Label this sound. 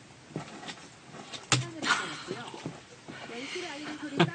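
laughter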